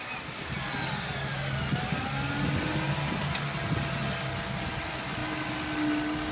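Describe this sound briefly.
New Holland tractor's diesel engine running steadily under load while pulling a reversible plough through stubble, with a low steady drone.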